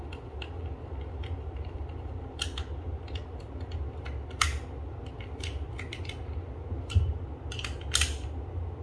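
A small screwdriver driving a screw into a plastic soap-dispenser housing: irregular small clicks and scrapes of the bit and the plastic, the loudest about halfway and two-thirds of the way in, over a steady low hum.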